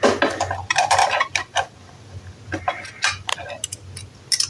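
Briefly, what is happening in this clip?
Irregular small clicks and taps of plastic toy-train parts, screws and a screwdriver being handled and set down.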